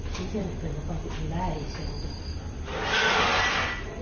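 A monocled cobra hissing once, a short breathy hiss about three seconds in that lasts under a second. Faint voices murmur before it.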